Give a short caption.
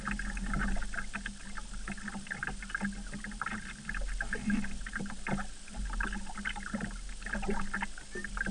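Water rushing and slapping along the hull of a small Sabot sailing dinghy under way, with a steady low wind rumble on the microphone.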